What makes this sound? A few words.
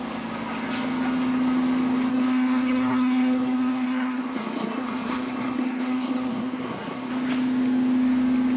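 hum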